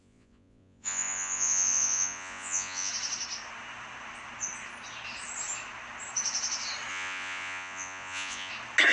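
Birds chirping, high and repeated, over a steady hiss of outdoor background noise. Both start suddenly about a second in.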